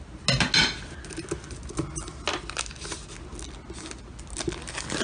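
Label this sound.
plastic wrap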